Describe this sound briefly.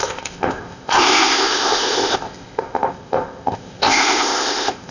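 Scattered clicks and clinks of hand work on a bicycle in a repair stand.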